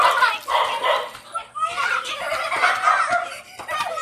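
Excited children's voices calling and shouting in several bursts during a running game.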